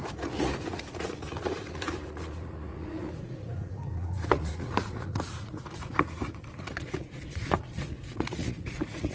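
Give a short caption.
Calendar paper being folded and handled by hand.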